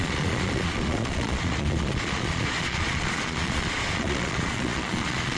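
Wind buffeting the microphone over the steady rush of a small waterfall.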